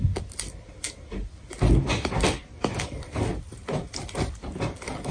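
Cloudy slime made of glue and shaving cream being kneaded and squeezed in the hands: faint, irregular sticky clicks and squelches as the slime is worked to lose its stickiness.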